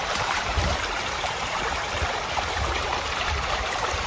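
Water rushing steadily down a narrow concrete drainage channel running full and fast.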